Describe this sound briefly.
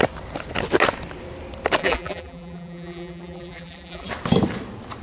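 Handling noise while a just-landed largemouth bass is held: a few sharp knocks and rustles.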